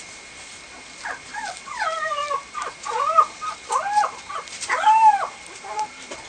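Mame shiba puppy whining and yipping in a run of about half a dozen high, rising-and-falling calls as it plays with a knitted toy, starting about a second in.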